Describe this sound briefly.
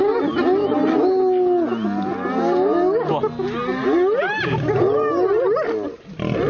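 Hyenas and a lion calling during a fight: many overlapping cries that rise and fall in pitch.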